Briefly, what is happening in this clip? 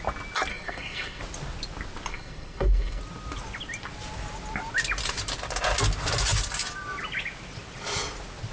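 Small crackles and sharp clicks of a paper juice carton and its plastic straw wrapper being handled, unwrapped and the straw pushed in.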